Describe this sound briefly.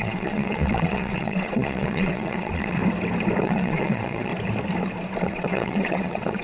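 Several paddlers stroking a 24-foot war canoe hard at racing pace: paddle blades splashing and water rushing along the hull. Scattered sharp knocks.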